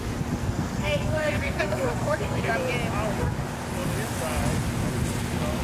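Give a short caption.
Indistinct conversation outdoors, the voices muffled under heavy wind noise on the microphone, with a faint steady low hum underneath.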